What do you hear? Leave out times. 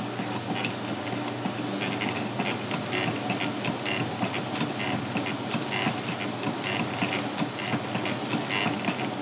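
Vintage Sears Kenmore belt-drive top-loading washing machine agitating: a steady motor hum with rhythmic swishing and sloshing of water and clothes. Its narrow drive belt is slipping, which holds the agitator back from full speed.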